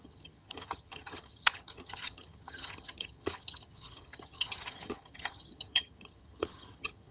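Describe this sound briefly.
Close-miked chewing of hard, crunchy chunks of edible clay.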